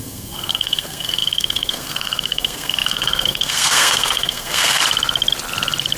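Frog calling in a series of short, rapid pulsed trills, each about half a second long, rising slightly in pitch and repeating roughly once a second. Two brief rushes of noise come about three and a half and four and a half seconds in.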